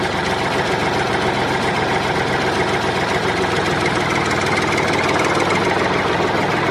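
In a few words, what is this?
tractor engine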